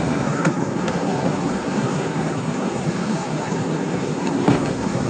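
Steady hum of idling vehicles, with a small click about half a second in and a single sharp slam about four and a half seconds in as the driver's door of a Ford cube van is shut.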